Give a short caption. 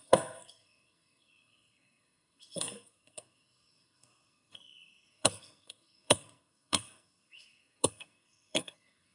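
Shovel digging into the forest floor: the blade scrapes and crunches through soil and dry leaf litter in irregular strokes.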